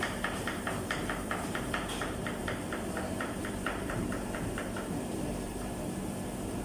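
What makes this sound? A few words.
knife chopping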